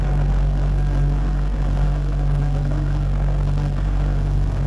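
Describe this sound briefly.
Diesel engine of Caterpillar compaction equipment running steadily at work, with a strong low rumble; its pitch shifts a little now and then.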